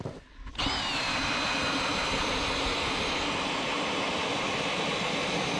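Power ice auger drilling a hole through lake ice: a motor whine that starts sharply about half a second in, settles a little lower in pitch as the blade bites, then holds steady under load.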